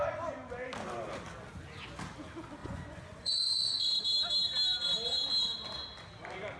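Referee's pea whistle blown once about halfway through: a shrill, warbling blast of roughly two to three seconds that stops the play. Before it, players and spectators shout in the hall.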